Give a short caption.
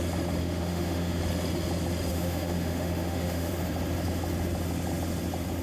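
Kubota DC-105X rice combine harvester running under load as it harvests rice, its diesel engine giving a steady low drone that slowly fades as the machine moves away.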